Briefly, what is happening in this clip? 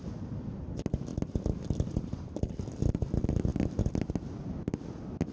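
Fireworks shells and ground-fired cakes launching and bursting in rapid succession.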